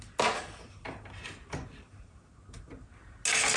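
Hands working at a sewing machine while changing its needle: a sharp click about half a second in and a few light ticks, then two loud bursts of noise near the end, each under a second.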